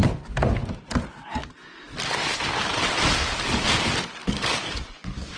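Packing paper crumpled and stuffed into a cardboard box over boxed parts, a dry rustling and crinkling that starts about two seconds in, with knocks of cardboard and parts being handled before and after it.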